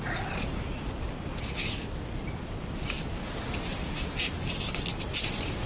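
Kittens moving about on cloth in a plastic tub: soft, scattered scratches and rustles, several in quick succession near the end.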